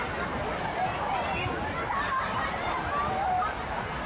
Gertrudstraße, Berlin, Germany - Enjoying open air swimming
Such beautiful warm weather - 28C, sun and blue sky. Kids, and others, enjoying open air swimming pools is one of Berlin's definitive summer sounds. Regularly mentioned as a favourite. The loudspeaker announcements reverberate around the lake.
Deutschland, 16 June 2021, ~17:00